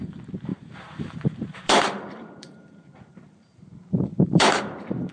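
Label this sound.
pistol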